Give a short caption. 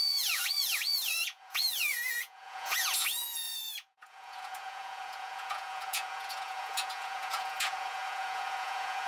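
Angle grinder with a cut-off wheel cutting sheet steel in a series of short bursts.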